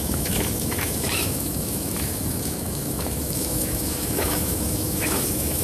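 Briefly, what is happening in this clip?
Footsteps on a paved path.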